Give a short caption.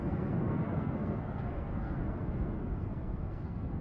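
Airbus A320's CFM56-5B jet engines at takeoff power. A high fan whine slowly falls in pitch during the takeoff roll.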